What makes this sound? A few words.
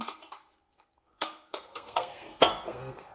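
cordless driver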